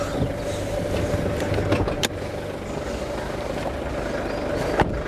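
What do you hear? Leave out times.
Infiniti Q50's engine idling steadily.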